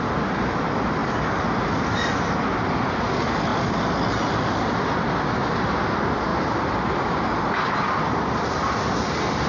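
Steady outdoor rumble of traffic as a red low-floor tram approaches slowly along its track. A short high-pitched sound comes about two seconds in, and a louder brief sound a little before the end.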